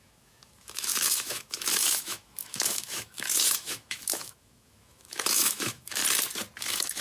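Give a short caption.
Hands squeezing and kneading clear jelly slime in a glass bowl, with wet squelches, pops and sticky crackles. After a short break comes a louder, crisper run of rapid crackling and tearing as a thick green slime is pressed and pulled apart.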